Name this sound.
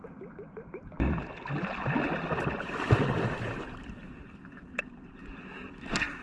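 kayak paddle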